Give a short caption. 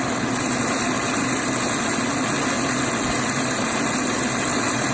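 Steady rush of water spraying into the detergent drawer of a Bosch WFO2467GB washing machine as it fills.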